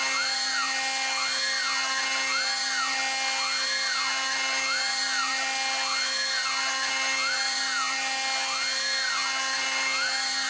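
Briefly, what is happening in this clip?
CNC router spindle with an end mill climb-milling aluminium plate at a 0.5 mm depth of cut and 635 mm/min feed, while an air-blast nozzle hisses onto the cut to clear chips. Over a steady spindle whine.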